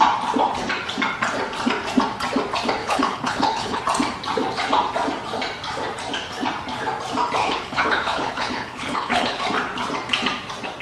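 Tiger cub lapping water, a quick irregular run of wet splashing laps, several a second.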